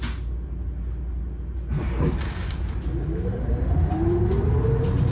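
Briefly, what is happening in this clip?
Inside a Mercedes-Benz eCitaro articulated electric bus.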